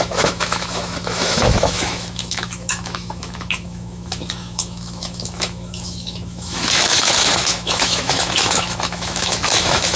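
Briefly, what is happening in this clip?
Close-up mouth sounds of eating.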